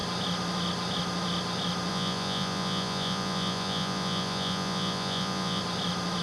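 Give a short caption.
Night insects chirping in a fast, even rhythm over a constant low hum.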